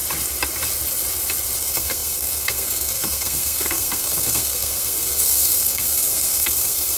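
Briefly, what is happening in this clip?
Cubes of stew beef sizzling as they brown in hot oil in a frying pan: a steady high hiss with scattered sharp clicks and taps while a slotted spatula turns the pieces.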